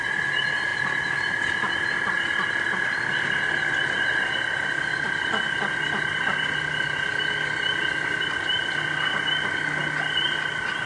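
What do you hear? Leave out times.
Night chorus of frogs chirping steadily.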